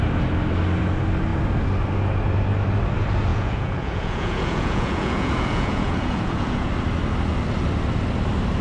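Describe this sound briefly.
Motor scooter engine running steadily as it is ridden along a road.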